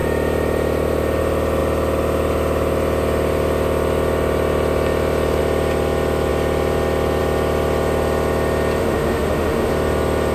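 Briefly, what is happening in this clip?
A motor or engine running steadily at an unchanging speed.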